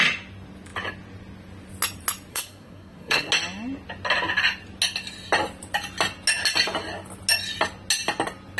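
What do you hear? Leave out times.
Metal spoon clinking and scraping against a stainless steel mixing bowl and the small dishes it scoops from, as minced garlic and chopped water chestnut are knocked off into the bowl.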